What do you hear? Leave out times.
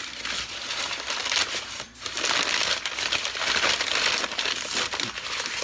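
A paper sack of tile adhesive being handled.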